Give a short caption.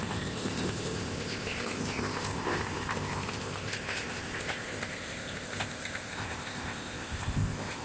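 Cars driving slowly over a railroad grade crossing, a low engine and tyre rumble.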